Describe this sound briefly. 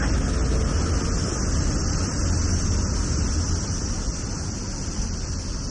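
Outdoor street noise: a steady low rumble of road traffic mixed with wind on the microphone.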